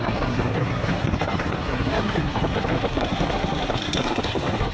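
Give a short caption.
Wooden roller coaster train rolling out of the station and climbing the chain lift hill, with a steady clattering and clicking from the lift chain and the train on the wooden track.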